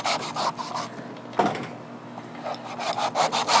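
Chef's knife sawing back and forth through the fibrous husk of a coconut: a run of quick, repeated rasping strokes.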